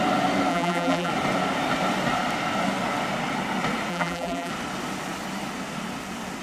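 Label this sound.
steam train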